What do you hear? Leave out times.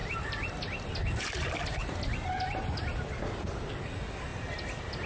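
Pond-side outdoor ambience: small birds chirping in short repeated notes over a low steady rumble.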